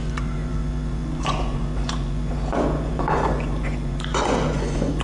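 Small stainless steel bowl clinking and scraping against a steel plate as it is emptied, then set down on the table and stacked onto another steel bowl: a handful of light clinks spread through, the loudest about four and a half seconds in.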